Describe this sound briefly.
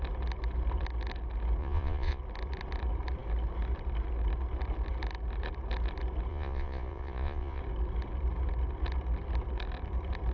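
Riding a bicycle on a paved trail, with wind buffeting the mounted camera's microphone as a steady low rumble. Frequent small rattles and clicks from the bike and the mount come up as it rolls over the pavement.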